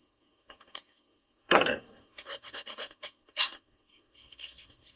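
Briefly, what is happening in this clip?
A steady, high-pitched drone of insects, with scattered sharp clicks and knocks from small 3D-printed plastic parts being handled and snapped together.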